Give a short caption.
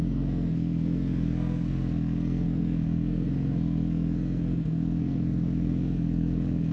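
Suzuki GSX-R's inline-four engine as the motorcycle slows off the track: the revs fall in steps.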